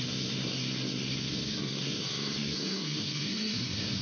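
Portable fire pump's engine running steadily at high revs. Near the end the revs drop sharply and then start climbing again.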